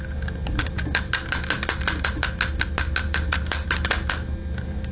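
A fly-tying hair stacker with a brass cup, tapped over and over on a hard surface to even the tips of a bunch of elk hair. A few scattered taps, then a steady run of about six sharp taps a second that stops about four seconds in.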